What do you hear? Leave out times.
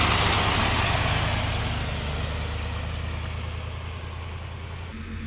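Diesel engine of a Magirus-Deutz six-wheel tipper truck driving on a dirt track.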